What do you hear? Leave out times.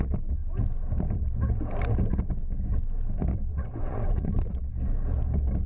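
Sweep-oar rowing shell under way at race pace: a steady rumble of wind and water on the boat-mounted camera, with frequent knocks and clicks from the oars and boat.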